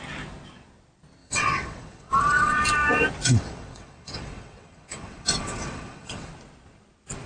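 Metal spoon and fork clinking and scraping against a ceramic plate of noodle soup while eating, with a few sharp clinks spread through. A short hummed "hmm" of someone tasting comes about three and a half seconds in.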